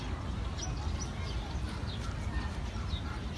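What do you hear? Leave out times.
Small birds chirping: many short, high notes, each sliding downward, repeated irregularly over a steady low rumble.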